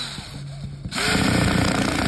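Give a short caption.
Power drill driving a screw with a washer into a wooden board in three runs: a short one.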